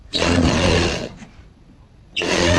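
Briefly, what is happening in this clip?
An electric drill runs in a series of short bursts, each spinning up and winding down, as it bores into a thin wooden strip.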